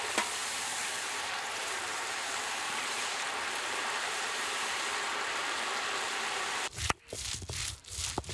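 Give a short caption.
Brinjals (eggplants) frying in a large pan of hot oil: a steady sizzling hiss that jumps in level a few times where the footage is cut.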